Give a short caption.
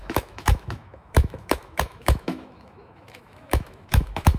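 Paintball markers firing.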